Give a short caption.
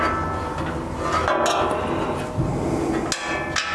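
Irregular knocks and clanks with a short metallic ring, from the steel extension table of a table saw being tapped and adjusted to bring it level.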